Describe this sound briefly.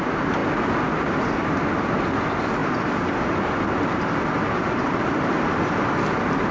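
Steady airliner cabin noise in flight: an even rush of engine and airflow noise.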